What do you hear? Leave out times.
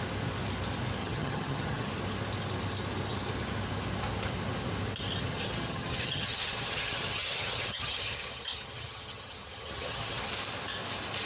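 Hot oil sizzling and crackling in a wok as flour-coated, fish-stuffed eggplant slices are laid in to shallow-fry.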